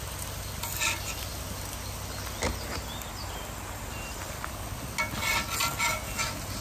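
Pancake batter sizzling on a hot muurinpohja griddle pan, with a few short sharp clicks; the loudest comes about two seconds in.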